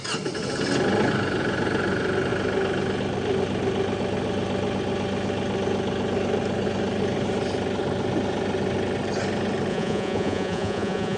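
Kioti compact tractor's diesel engine starting and rising within about a second to a steady idle, left running to warm up.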